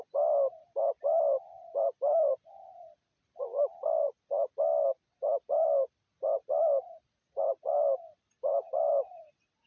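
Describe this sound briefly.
Spotted dove cooing.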